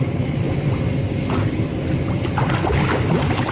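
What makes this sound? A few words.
swimming splashes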